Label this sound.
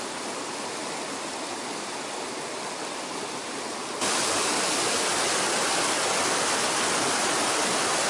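stream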